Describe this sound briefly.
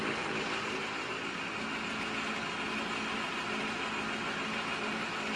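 Engine of an ЕДК-1000/1 railway crane running steadily under load while it hoists a derailed gondola car.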